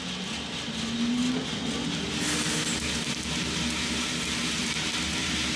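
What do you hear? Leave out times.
Giesen drum coffee roaster running with a steady hum.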